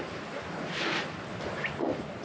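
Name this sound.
ambient noise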